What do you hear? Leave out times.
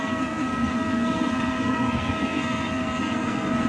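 Pool equipment motor running steadily: a low hum with a constant high whine over it.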